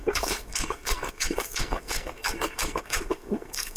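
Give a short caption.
Close-miked eating.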